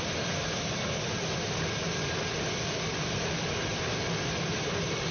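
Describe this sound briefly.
Mount Washington Cog Railway's 0-2-2-0 cog steam locomotive No. 9 "Waumbek" hissing loudly as it works uphill, with steam blowing from low on the engine.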